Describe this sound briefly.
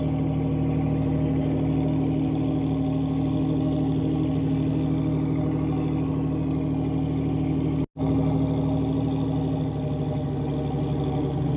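Boat engine running steadily, heard loud and close on board.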